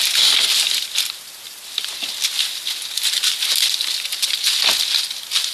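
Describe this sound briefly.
Badger scrabbling and digging at soil and dry leaves at the foot of a fence.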